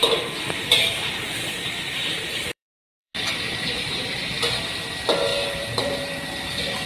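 Chilies frying in oil in an aluminium wok: a steady sizzle, with a metal spatula clinking and scraping against the wok a few times. The sound cuts out for about half a second near the middle.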